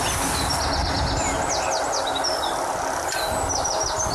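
A small songbird singing two short phrases of quick, high chirping notes over a low outdoor rumble, with one sharp click a little past three seconds in.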